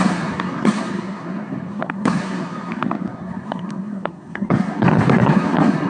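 Aerial fireworks shells bursting with sharp bangs, a few spaced out at first, then a dense rapid run of cracks about four and a half seconds in.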